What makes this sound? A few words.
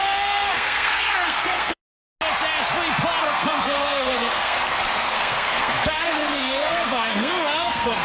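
crowd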